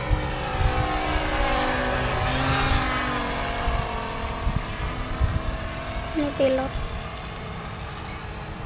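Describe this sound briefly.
Motor and propeller of a radio-controlled model glider droning in flight.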